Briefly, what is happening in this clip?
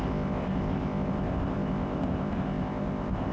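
Jet engines of a twin-engine widebody airliner climbing away after takeoff.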